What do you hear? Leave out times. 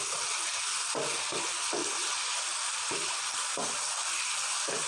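Chicken pieces sizzling in oil in a frying pan.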